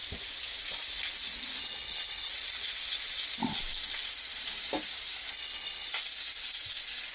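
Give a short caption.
Ground beef and onions sizzling in oil in a frying pan.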